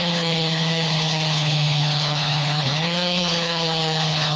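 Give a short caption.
Stihl chainsaw at full throttle cutting through a mahogany log, its engine note held steady under load with small regular dips.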